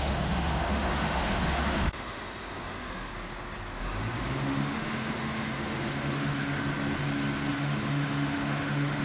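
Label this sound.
train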